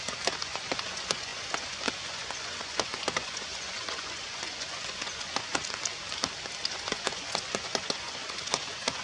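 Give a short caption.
Steady rain falling through the forest canopy, with frequent sharp drop hits scattered throughout.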